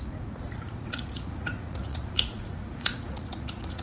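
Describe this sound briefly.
Close-miked gum chewing: irregular wet clicks and smacks.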